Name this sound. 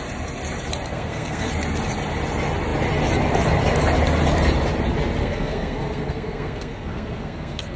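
spoon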